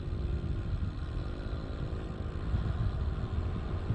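Wind rushing and buffeting over the microphone of a road bike moving fast downhill, with the steady hum of a nearby motor vehicle's engine underneath.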